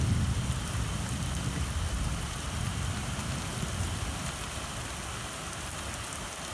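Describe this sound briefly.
Steady rain falling on wet ground and surfaces.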